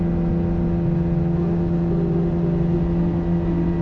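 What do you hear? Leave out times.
Tiller-steered outboard motor on a small boat running steadily at cruising speed.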